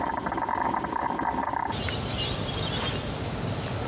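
Kettle on a camp stove at the boil, water bubbling and steam sputtering out, for about the first two seconds. It then stops abruptly, and only a fainter steady background noise remains.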